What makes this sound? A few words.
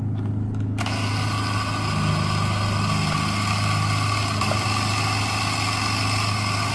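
movie camera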